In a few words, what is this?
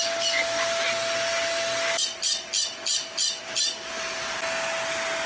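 vacuum cleaner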